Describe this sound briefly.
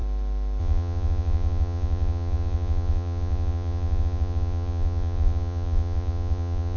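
Steady electrical mains hum with a stack of buzzy overtones, the background of the recording chain.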